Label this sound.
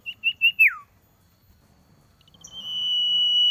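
common iora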